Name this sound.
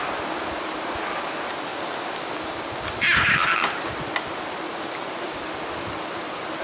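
bird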